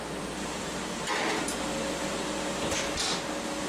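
Oven door and a loaf pan of meatloaf being handled as the pan goes back into the oven: a clunk about a second in, then two quick clunks near the end as the door is shut, over a steady hum.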